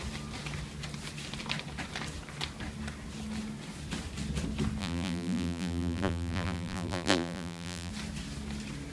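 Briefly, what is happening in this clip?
Paintbrush working gloss onto a plastic front door: faint scattered taps and brushing sounds over a steady low hum.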